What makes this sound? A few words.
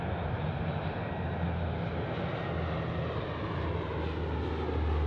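turboprop aircraft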